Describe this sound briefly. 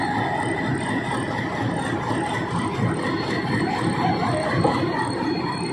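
A diesel locomotive rolls slowly past on new track. Its engine runs with a steady rumble of wheels on rail and a thin, high squeal that comes and goes.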